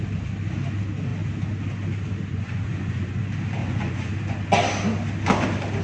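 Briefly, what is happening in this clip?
Sparring with boxing gloves and padded body protectors: sharp slaps and thuds of strikes landing at irregular moments.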